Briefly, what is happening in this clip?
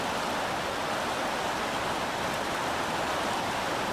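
Fast-flowing river rushing steadily over a gravel and cobble bar.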